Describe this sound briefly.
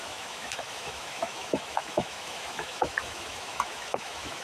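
Steady rain hiss, with irregular sharp taps of raindrops striking close to the microphone.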